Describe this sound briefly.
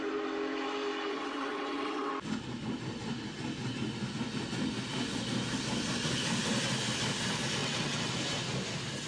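Steam locomotive chime whistle sounding several notes together.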